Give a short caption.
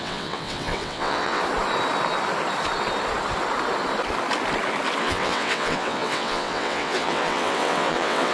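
Shallow rocky stream rushing over stones, a steady loud watery hiss.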